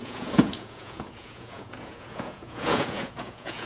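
Cardboard box and foam packing being handled as a 3D printer is lifted out: a knock about half a second in, then short bursts of scraping and rustling around three seconds in and again just before the end.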